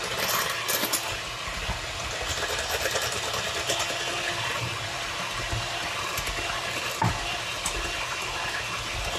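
Electric hand mixer running, its beaters whisking pancake batter in a glass bowl, with one sharp click about seven seconds in.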